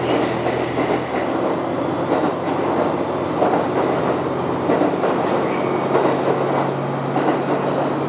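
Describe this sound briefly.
Cabin noise of a KiHa 127 diesel railcar under way: the Komatsu diesel engine's steady drone together with the rumble of wheels on the rails.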